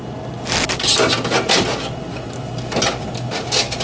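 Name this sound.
computer case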